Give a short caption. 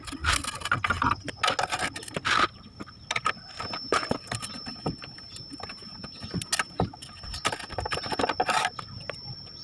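Hand ratchet and socket working the bolts around a car's steel oil pan: scattered metallic clicks, ratcheting and clinks of tool on metal, irregular and on and off, over a faint steady high-pitched tone.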